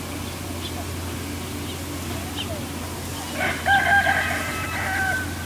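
A rooster crowing once, about three and a half seconds in: a broken start then a held final note, lasting under two seconds. Small birds chirp briefly here and there.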